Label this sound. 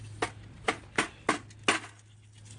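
charcoal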